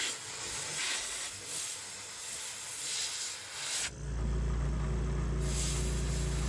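Compressed-air blow gun hissing in bursts as it blows a string through electrical conduit. About three and a half seconds in, a motor starts suddenly and runs with a steady low hum, with the air hiss still going over it.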